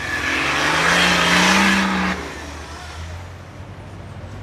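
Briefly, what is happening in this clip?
Off-road SUV's engine revving up under load on a snowy climb.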